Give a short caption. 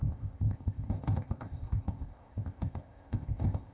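Typing on a computer keyboard.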